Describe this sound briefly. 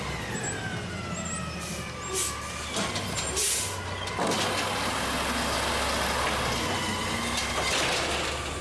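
Natural-gas Freightliner M2 garbage truck running, with its Amrep automated side-loader arm hydraulics whining up and down in pitch as the arm grabs, lifts and dumps a trash cart. Scattered clanks and knocks come from the cart and arm.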